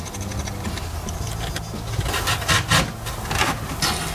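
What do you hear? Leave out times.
Table saw cutting a spline slot through a plywood corner held in a spline jig.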